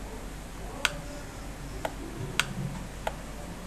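Computer mouse button clicking five times in a few seconds, short sharp clicks at uneven intervals.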